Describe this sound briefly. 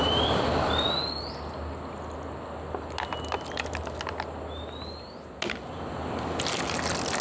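Liquid soup poured from a packet over noodles in a plastic tray.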